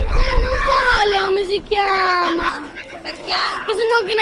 Taranto, città vecchia, costruzione park Urka di LABuat - Taranto, Voci Parco Giochi LABuat